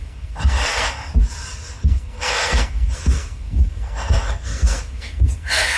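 A woman breathing hard during mountain climbers, with soft low thuds of her feet landing on an exercise mat about every two-thirds of a second.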